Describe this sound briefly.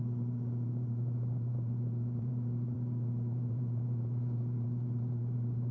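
Steady drone of a turboprop airliner's engines and propellers heard inside the cabin in flight: a strong low hum with a few fainter steady tones above it.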